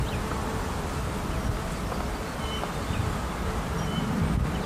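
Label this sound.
ambience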